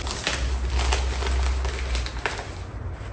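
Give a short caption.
Plastic vacuum-bag film crinkling and rustling as it is spread over a mould and pressed down by hand.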